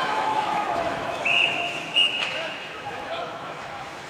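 A referee's whistle blown once, a steady high tone lasting about a second, stopping play. It is heard over ice rink ambience with faint voices and a sharp knock just after.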